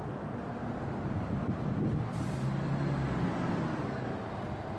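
City street traffic with a heavy vehicle's engine running close by, and a short hiss about halfway through.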